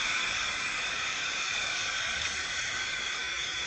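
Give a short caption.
Steady hiss picked up by an underwater camera, with no distinct events, slowly growing fainter.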